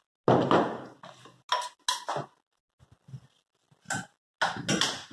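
A spoon scraping and knocking against a plastic food-processor bowl and a stainless steel mixing bowl as ground chicken paste is scooped across. There are a series of separate clinks and scrapes, a few of them ringing briefly.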